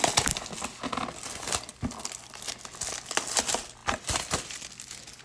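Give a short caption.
Plastic shrink-wrap being torn and crumpled off a sealed trading-card box, crinkling and crackling steadily.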